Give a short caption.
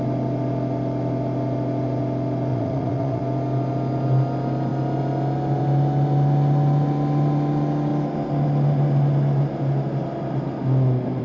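Honda CB650R's inline-four engine on its stock exhaust, heard from onboard: running at low, gently varying revs.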